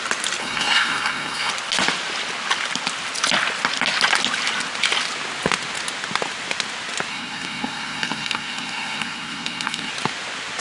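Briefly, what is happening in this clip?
Water splashing and dripping onto a flat stone slab: irregular sharp drips and small splashes.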